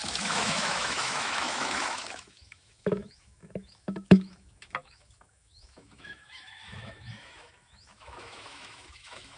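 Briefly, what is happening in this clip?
Well water poured from a bucket into a plastic basin.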